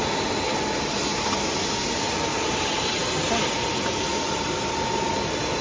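Corrugated plastic pipe extrusion line running: a steady machinery hum with a thin, constant whine above it.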